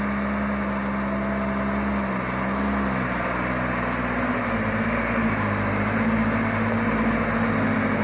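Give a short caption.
Large multi-axle mobile crane's diesel engine running steadily as the crane drives.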